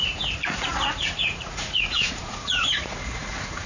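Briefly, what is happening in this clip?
Chickens clucking and chirping in short bursts.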